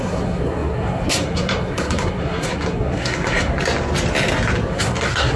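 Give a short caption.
Small paperboard box being opened and unfolded by hand: scattered light clicks, taps and rustles of the card.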